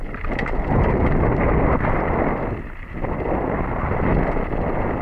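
Wind rushing over a helmet camera's microphone on a fast mountain bike descent, mixed with the tyres crunching over a loose, stony dirt trail and the bike rattling over the bumps. The rush dips briefly about two and a half seconds in.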